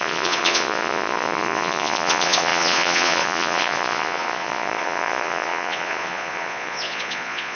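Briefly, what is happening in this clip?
An electric unicycle rolling along brick paving.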